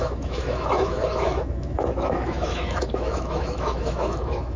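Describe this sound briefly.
Spoon stirring a thick tomato and blended-pepper sauce in a pot: irregular clicks and knocks of the spoon against the pot over a wet squelch of the sauce. A steady low hum runs underneath.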